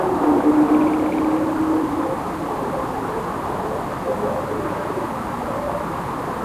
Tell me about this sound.
Ambience suburban night distant-traffic air some light movement
Low density urban aka suburban night time ambience including distant traffic and some light movement.
Recorded in South Africa on the internal mics on a Tascam DR-07.
air, ambience, ambient, atmosphere, city, distant-traffic, external, field-recording, general-noise, light, movement, night, some, soundscape, suburban, traffic